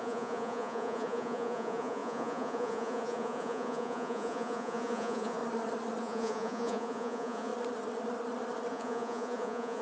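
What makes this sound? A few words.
honeybee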